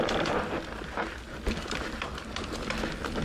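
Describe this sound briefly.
XC-trail mountain bike riding down a dry dirt trail.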